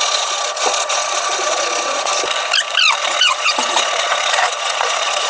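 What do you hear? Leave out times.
Wire whisk beating a thick custard in a stainless steel pot, the metal wires scraping and clicking against the pot's sides and bottom again and again.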